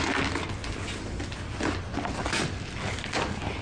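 Crinkling and rustling of a yellow padded plastic mailer being squeezed and tugged at by hand to open it, in several short bursts.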